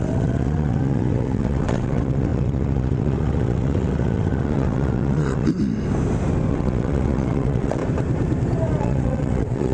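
Honda VTX 1300R's V-twin engine running as the motorcycle is ridden at low speed, its pitch rising and falling a little with the throttle.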